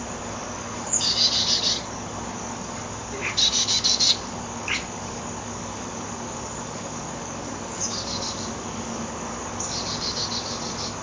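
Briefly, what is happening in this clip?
Northern cardinal singing outside: repeated phrases of clear whistles that slide down in pitch, each run into a fast trill of quick repeated notes.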